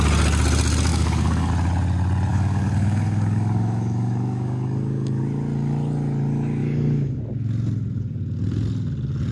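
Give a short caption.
2005 Ford F-150 pickup engine running loud through an exhaust with the catalytic converters cut out. The revs rise and fall a little as the truck drives.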